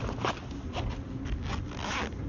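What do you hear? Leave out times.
A zipper pulled in several short runs, with fabric being handled between them.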